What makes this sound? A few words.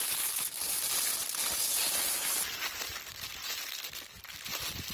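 aluminium foil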